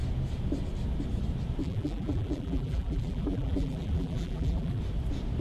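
Dry-erase marker writing on a whiteboard: a run of short squeaky strokes as letters are written, over a steady low hum.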